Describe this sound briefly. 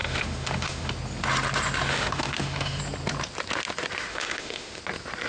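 Foil freeze-dried meal pouch (Mountain House) crinkling and rustling in clusters as it is handled, opened and folded.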